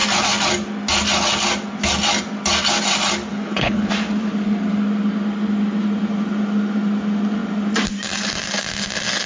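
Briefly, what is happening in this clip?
Hobart 140 MIG welder running flux-core wire, laying short tack and stitch welds on sheet steel.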